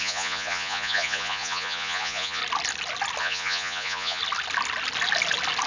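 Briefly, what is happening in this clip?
Shallow stream water trickling and splashing over rocks, steady throughout.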